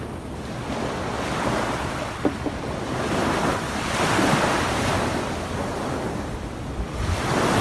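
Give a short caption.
Small waves breaking and washing up a sandy beach.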